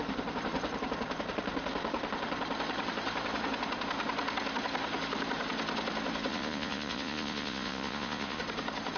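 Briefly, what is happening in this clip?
Firefighting helicopter flying in with a water bucket slung on a long line and hovering low over a pond, its rotor blades chopping rapidly.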